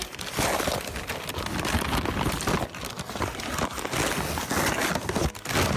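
Loud crinkling and rustling of the snails' packaging being handled and unwrapped right against the microphone. It stops abruptly near the end.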